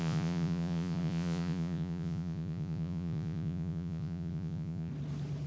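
A motorboat's engine running steadily under way, a low, even drone, heard from inside the boat's cabin, with a wash of water and wind noise over it.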